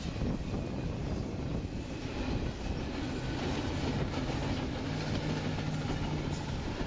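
Intermodal freight train's double-stack and trailer flatcars rolling past at speed, a steady loud rumble of wheels on rail with clicks from the rail joints.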